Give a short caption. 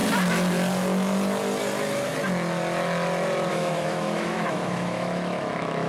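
Diesel drag-racing semi-truck engines held at a steady high idle on the starting line.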